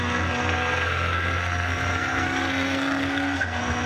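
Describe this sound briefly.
Honda engine of a Lotus race car heard from inside the cockpit, accelerating hard from the race start.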